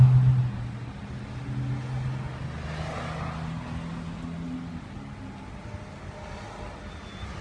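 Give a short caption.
Street traffic.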